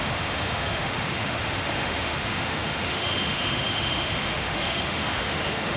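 Dam-failure outburst flood: a torrent of muddy water rushing down the valley as a steady, dense noise. A thin high tone comes and goes in the second half.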